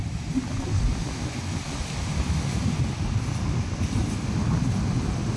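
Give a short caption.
Wind buffeting the microphone on an open beach, a low, uneven rumble throughout, with a faint wash of the sea behind it.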